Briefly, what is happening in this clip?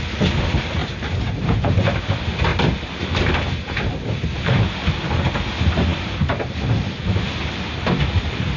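Automatic tunnel car wash heard from inside the car: cloth strips and brushes slap and scrub across the windshield and body over a steady rumble of spraying water and machinery.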